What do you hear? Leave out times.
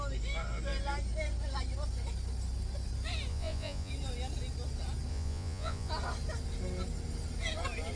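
Steady low rumble of a moving bus, engine and road noise heard from inside the passenger cabin, with passengers chatting and laughing over it.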